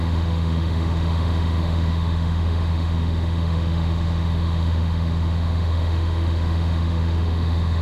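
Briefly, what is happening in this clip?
Jodel DR1050 light aircraft's engine and propeller running steadily at high power while the plane rolls along a grass runway.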